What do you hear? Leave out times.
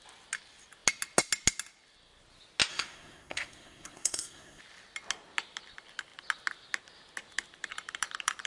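Metal spoon clinking against a glass measuring cup while stirring warm liquid soft-plastic bait mix.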